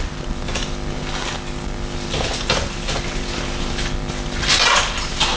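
Plastic cling film crinkling and rustling in the hands as it is twisted and pressed tight around a soft roll of warm dough-like mixture, in short irregular bursts with the loudest a little before the end. A low steady hum runs underneath.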